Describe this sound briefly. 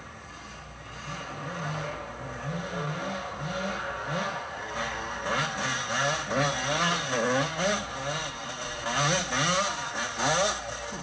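Two-stroke motocross bike's engine revving up and down again and again as it rides through sand whoops.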